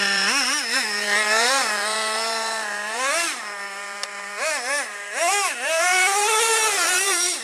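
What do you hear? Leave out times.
Traxxas Revo 2.5 RC monster truck's 2.5 cc nitro engine revving up and down over and over as the truck is driven.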